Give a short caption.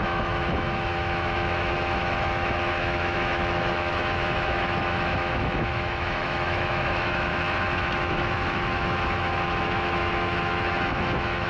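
Outboard motor running steadily at cruising speed, pushing a small open boat through the water, with wind buffeting the microphone.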